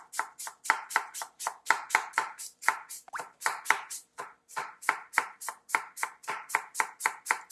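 Chef's knife slicing a red onion into thin feather-cut slices on a wooden cutting board: a steady run of about four cuts a second, each a crisp crunch ending in a tap of the blade on the board.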